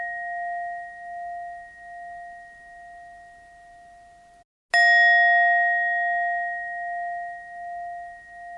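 A bell rings with a clear tone and a long, pulsing decay. The ring is cut off abruptly about four and a half seconds in, and the bell is struck again half a second later and rings on.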